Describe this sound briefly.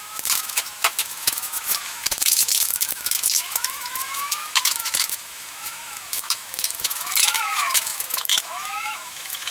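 Stainless steel dog bowls and copper pipe and fittings being handled on a workbench: many short, scattered metallic clinks and knocks, some with a faint ring.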